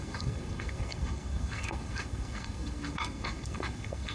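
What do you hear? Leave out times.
Close-up chewing of crunchy fresh salad (cucumber, tomato, onion and white sirene cheese).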